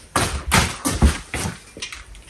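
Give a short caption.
Kitchen handling sounds from food preparation: scattered clicks, taps and scrapes of dishes and utensils.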